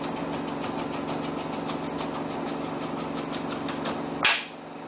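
Rapid knife chopping on a plastic cutting board, about five quick strokes a second, over a steady mechanical hum. Near the end a loud swish, after which the hum cuts off.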